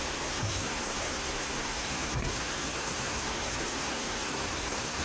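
Shallow creek water running over rocks, a steady rushing hiss, with one short knock about halfway through.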